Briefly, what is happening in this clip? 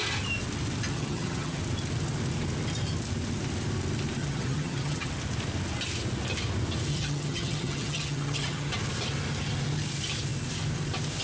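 Rice sizzling as it is stir-fried in a hot wok, a steady hiss broken by frequent clinks and scrapes of a metal ladle and spatula against the wok, over a steady low rumble.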